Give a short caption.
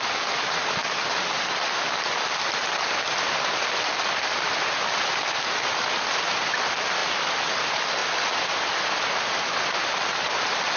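Soft, steady rainfall: an even hiss of rain with scattered faint drop ticks, a rain-sound ambience.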